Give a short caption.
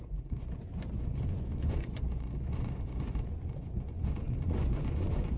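4x4 vehicle driving over a rough dirt trail: a heavy, steady low engine and drivetrain rumble with constant rattles and small knocks.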